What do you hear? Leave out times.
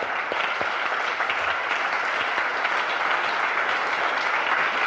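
Room full of people applauding, many hands clapping together; the applause swells gradually and holds.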